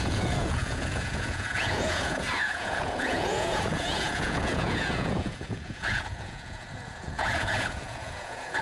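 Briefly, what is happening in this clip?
Onboard sound of an Arrma Fireteam 6S RC car driving, its 2050Kv brushless motor and drivetrain whining up and down in pitch as the throttle is worked, over a steady rumble and rattle from the tyres and chassis.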